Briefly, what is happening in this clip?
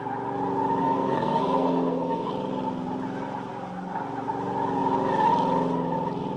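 1969 Chevrolet Chevelle V8 running at high revs while its rear tyres spin and squeal in a smoky burnout, the engine pitch rising and falling as the car circles.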